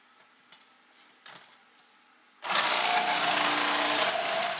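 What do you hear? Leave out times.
Food processor with a shredding disc shredding zucchini pushed down the feed tube.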